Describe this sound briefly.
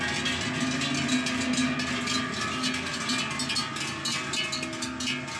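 Large cowbells on leather neck straps clanging irregularly as a herd of cows walks past, many bells overlapping with ringing tones under the dense clanks.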